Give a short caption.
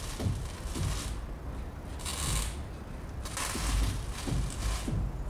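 Front left wheel of a Peugeot Bipper steered back and forth while the van stands still: repeated scrubbing of the tyre against the floor, with low knocks and clicks from the front left corner. These are the tak-tak front-end noises being traced, which come from the left side.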